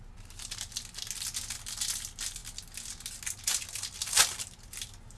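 A Panini Absolute trading-card pack wrapper being torn open and crinkled by hand: irregular crackling, with the loudest crackle about four and a half seconds in.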